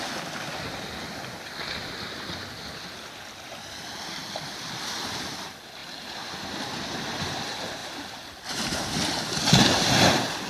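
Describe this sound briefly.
Small waves breaking and washing up on a sandy shore.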